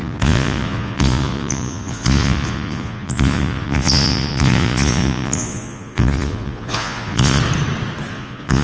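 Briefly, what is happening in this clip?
A basketball being dribbled on a hardwood court, repeated bounces ringing out in a large, echoing empty sports hall.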